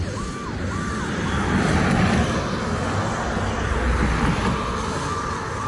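Cars passing on the road, their tyre and engine noise swelling through the middle and easing off. Behind them a distant emergency-vehicle siren sweeps up and down in pitch, a little under twice a second, clear at the start and again near the end.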